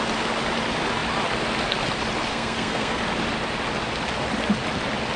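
Steady wash of surf breaking on the beach, with a faint steady hum underneath and two light clicks near the end.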